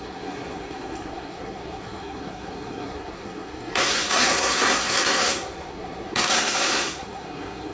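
Welding arc crackling in two short bursts, the first about three and a half seconds in and lasting over a second, the second briefly soon after: tack welds fixing nuts to a steel faceplate. A steady hum runs underneath.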